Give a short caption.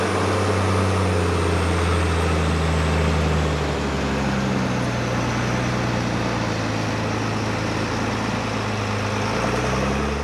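Truck-trial vehicle's engine running steadily at varying revs, its note shifting several times.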